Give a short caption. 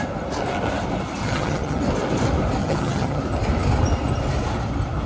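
B2-class articulated electric tram passing close, its steel wheels rumbling on the rails with some clicking and clacking. The rumble grows steadily louder as the tram nears.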